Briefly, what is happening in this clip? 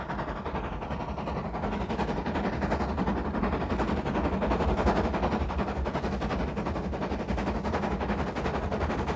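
British Railways Standard steam locomotive hauling a passenger train, its exhaust beats growing louder as it approaches.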